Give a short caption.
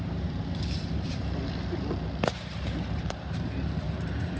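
Small single-engine plane's piston engine idling on the ramp, a steady low drone, with two sharp clicks.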